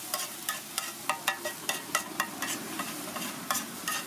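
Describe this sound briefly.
Flat metal spatula chopping and scraping egg bhurji on a hot flat griddle: a rapid, uneven run of clanks and scrapes over the steady sizzle of frying egg and oil.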